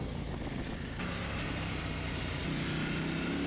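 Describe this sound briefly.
Husqvarna Norden 901's parallel-twin engine running as the bike is ridden along.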